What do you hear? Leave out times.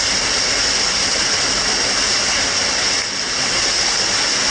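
A small waterfall splashing down wet rock in a narrow stone cleft, a steady rush of falling water.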